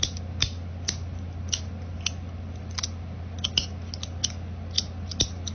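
A metal fidget toy worked by hand, giving sharp, irregular clicks a few times a second, coming quicker in the second half.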